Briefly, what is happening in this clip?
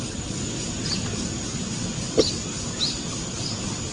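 Outdoor ambience.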